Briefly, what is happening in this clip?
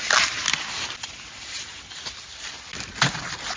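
Ears of corn being snapped off their stalks by hand, a series of irregular sharp cracks amid the rustle of corn leaves.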